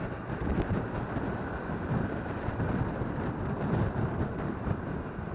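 Wind buffeting the microphone of a moving scooter: a loud, steady low rumble, with the scooter's engine and passing traffic under it.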